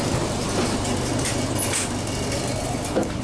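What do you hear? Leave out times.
ET2M electric train heard from inside the carriages: a steady rumble and low hum with several sharp clanks and rattles.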